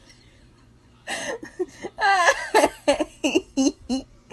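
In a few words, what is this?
laughter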